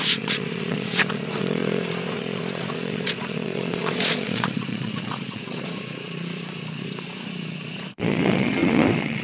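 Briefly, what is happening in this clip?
Honda CRF70 dirt bike's small single-cylinder four-stroke engine running as the bike rides off, its pitch stepping up and down, with a few sharp clicks.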